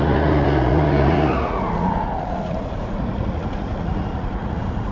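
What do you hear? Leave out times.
Kawasaki Z400 parallel-twin engine heard from the rider's seat.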